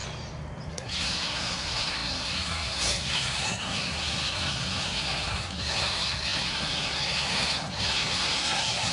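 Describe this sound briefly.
Cheap toy RC car churning and splashing through shallow water as its wheels spin, a steady trickling, sloshing sound.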